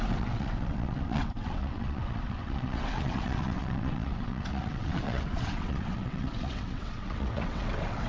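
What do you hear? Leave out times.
Wind buffeting the microphone over water against the hull of a drifting boat, a steady low rumble with a few knocks.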